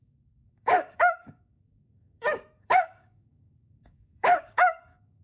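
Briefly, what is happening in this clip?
A small dog barking.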